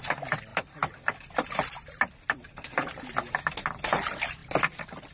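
A hooked sea catfish (manyung) thrashing at the water's surface beside a wooden boat: irregular sharp splashes and knocks, a few a second.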